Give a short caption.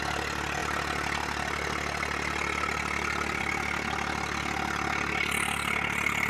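Eicher 380 tractor's diesel engine running steadily.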